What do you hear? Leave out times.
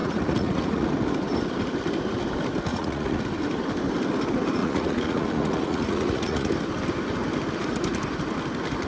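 Ride-on live steam miniature locomotive running along the track: a steady rattle of wheels on rail mixed with steam noise from the engine.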